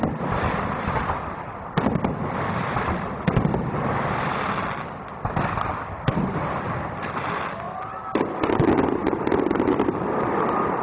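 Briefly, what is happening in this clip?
Aerial fireworks display: shells bursting one after another without a break, with many sharp bangs and dense crackling from the stars.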